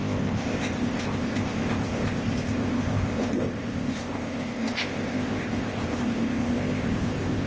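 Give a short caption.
Motorcycle cylinder boring machine running, a steady motor hum.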